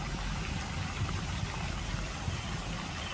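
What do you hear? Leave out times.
Lake fountain jets spraying and splashing into the pond, a steady rush of water over a low rumble.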